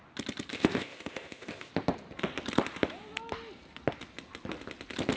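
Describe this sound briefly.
Paintball markers firing rapid strings of shots in several overlapping volleys.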